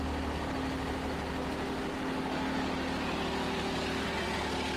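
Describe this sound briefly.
Cummins turbo-diesel engine of a pickup truck idling steadily.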